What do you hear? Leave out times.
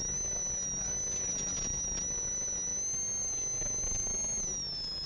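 Ford Sierra RS Cosworth's turbocharged 2.0-litre four-cylinder engine pulling hard, heard inside the cabin, with a high turbo whistle over the engine note. Engine note and whistle rise and fall together, dipping several times as the revs drop.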